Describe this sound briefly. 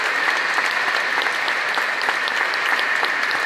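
Audience applauding.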